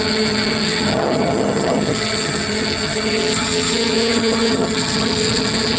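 Bambucopter Bluebird tricopter's three electric motors and propellers whining steadily as heard from the onboard camera, with a brief noisy rush about half a second in, after which the pitch sits slightly higher. A short click near the end.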